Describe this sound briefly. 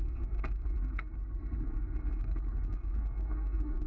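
Kick scooter's wheels rolling fast over a gravel road, a steady loud rumble, with wind on the microphone.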